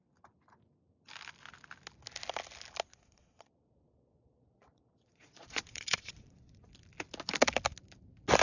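Thin ice cracking and crunching under the weight of boots: bursts of rapid crackling separated by short pauses, with a short, loud crack about two-thirds of the way through and another burst starting near the end.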